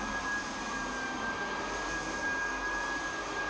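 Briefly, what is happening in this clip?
Floor edger sander running steadily with a high-pitched motor whine while sanding down the seams, filler and staple lines of a plywood subfloor.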